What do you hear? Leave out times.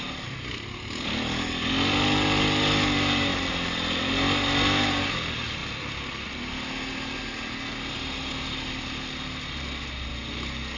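Polaris Sportsman ATV's single-cylinder four-stroke engine revving up and down as it is ridden over rough trail.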